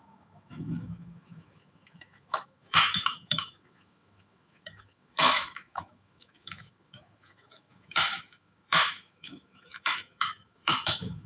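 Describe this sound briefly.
Metal spoon and fork clinking and scraping against a plate while eating rice and a burger patty, in irregular sharp clinks with short pauses between.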